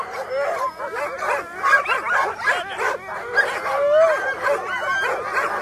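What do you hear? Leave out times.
A team of harnessed Alaskan husky sled dogs barking, yipping, whining and howling all at once in a continuous, overlapping din: the excited clamour of sled dogs hitched up and eager to run before the race start.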